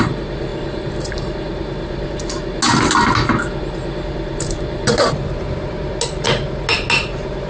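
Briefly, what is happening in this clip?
Metal spoon clinking and scraping against a stainless steel colander, pot and jar funnel as cooked tomatoes are spooned into a glass jar.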